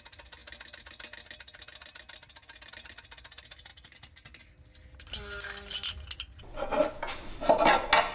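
Aluminium diamond-plate sheet clinking and knocking against the steel jaws of a shop press brake as it is worked and bent, with brief metallic ringing, starting about five seconds in. Before that comes a steady rasping noise, then a short lull.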